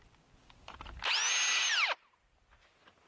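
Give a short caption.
Electric drill with a twist bit boring through a wooden post in short bursts.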